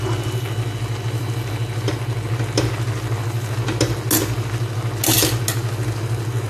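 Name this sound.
spatula and pot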